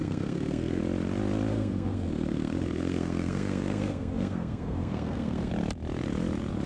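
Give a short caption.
Small single-cylinder four-stroke trail motorcycle engine running under load on a rough uphill dirt track, the revs rising and falling with the throttle, with rattling and scraping from the bike over rocks.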